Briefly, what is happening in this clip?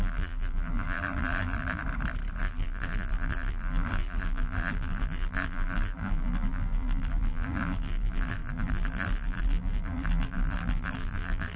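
Wind buffeting the microphone over the steady rumble of a mountain bike riding fast on a rough dirt trail, with many quick rattles and knocks from the bike over bumps and stones.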